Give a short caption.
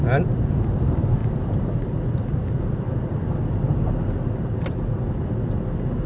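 Steady low road and engine rumble inside a moving car's cabin at highway speed.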